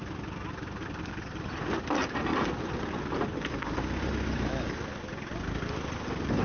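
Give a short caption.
Off-road Jeep engines running at low revs as the Jeeps crawl slowly over rocks and stumps, with people talking indistinctly alongside.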